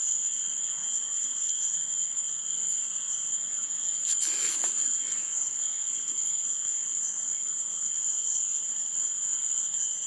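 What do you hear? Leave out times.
Steady, high-pitched chorus of night insects, two pitches held without a break.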